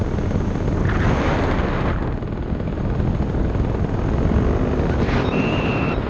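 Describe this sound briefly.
Paramotor engine and propeller running steadily in flight, close to the microphone.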